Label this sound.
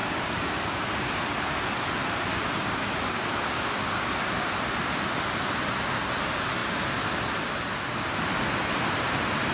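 waterfall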